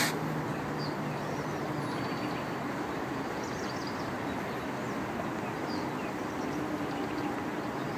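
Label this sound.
ambience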